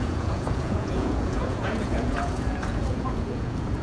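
Footsteps knocking irregularly on stone paving, over the talk of passers-by in a busy street.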